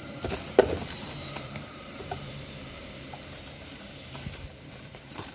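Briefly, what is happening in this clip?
Plastic wrapping and paper crinkling and rustling as shrink-wrapped manuals are handled in a cardboard box.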